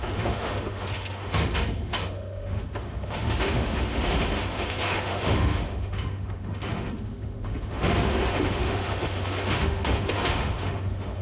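Komatsu 200 excavator's diesel engine running with a steady low drone, under rough crunching and clattering of demolition debris, with a few sharp knocks.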